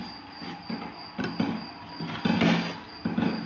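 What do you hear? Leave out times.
Filo sheets being brushed with ghee and handled on a metal tray: a series of soft pats and rustles.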